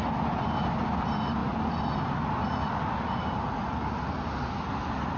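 Outdoor traffic ambience: a steady low rumble of road traffic, with a few faint high chirps in the first few seconds. There is a click and a brief dropout near the end.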